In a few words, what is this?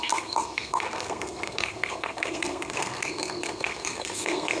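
tongue click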